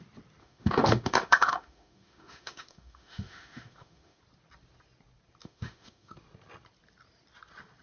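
Kinetic sand pressed and worked by hand: a loud crunchy crackle lasting about a second near the start, then soft scattered crackles and ticks as the sand is handled.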